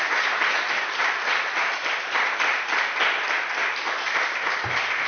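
An audience applauding: many hands clapping in a steady, dense patter.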